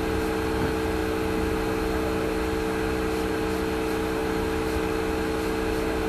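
Steady hiss with a constant low electrical hum: room tone.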